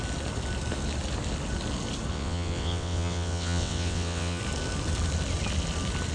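Steady outdoor background noise, mostly a low rumble, with a faint high tone that comes and goes.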